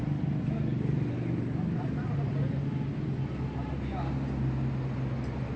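Dongfeng S1115 single-cylinder diesel engine running steadily on its first test run.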